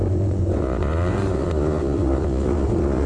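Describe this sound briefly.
Small motorcycle engine heard from on board, revving up and easing off several times as it accelerates and slows for corners. Heavy wind rumble on the microphone runs underneath.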